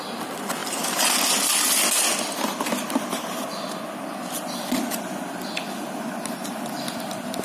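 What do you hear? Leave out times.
Packaging being opened by hand.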